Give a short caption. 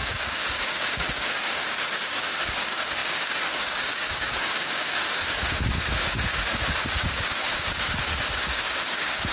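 Waterfall pouring down a rock face into a splash pool, a steady rushing hiss of falling water.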